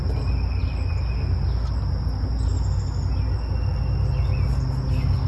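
Engine oil pouring from a 5-quart jug through a funnel into a car's oil filler neck, the jug tipped sideways so the oil runs in without splashing, over a steady high-pitched whine in the background.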